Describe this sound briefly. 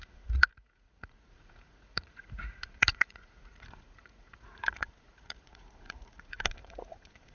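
Underwater sound during a night spearfishing dive: water sloshing and gurgling, broken by scattered sharp clicks and knocks.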